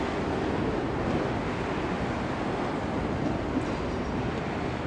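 Street traffic noise on a snowy road: a streetcar running along the street while a city bus passes close by. The noise is a steady, even rush with no clear rhythm.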